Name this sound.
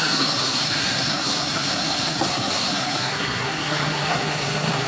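engine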